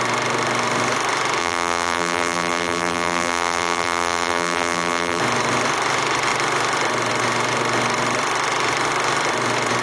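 Film projector running: a steady mechanical whirr with hiss, and a low hum that swells and fades about every two and a half seconds.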